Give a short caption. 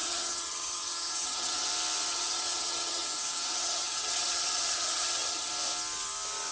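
Small motor of a cordless airbrush running steadily with a hiss of air, blowing puddles of acrylic paint outward into flower shapes.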